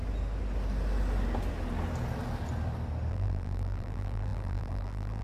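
A steady, low vehicle-engine rumble, its pitch stepping up slightly about two seconds in.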